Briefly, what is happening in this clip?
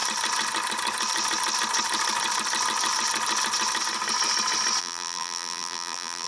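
Weeden No. 14 toy steam engine running fast: a rapid, steady mechanical clatter with a steady hiss.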